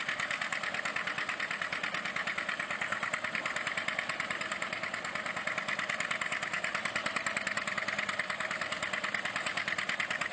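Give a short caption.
Antique John Deere two-cylinder tractor engine working hard under load as it pulls a weight-transfer sled, with a steady firing beat.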